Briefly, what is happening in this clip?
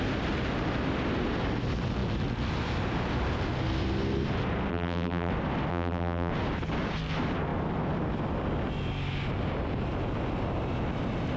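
Aprilia RS660's parallel-twin engine heard from onboard at speed, its pitch climbing several times as it pulls through the gears, under heavy wind rush on the microphone.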